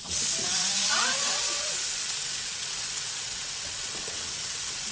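Marinated pork neck and sliced pork belly sizzling on a hot electric grill pan. The hiss starts suddenly about a third of a second in as the meat goes down, then holds steady.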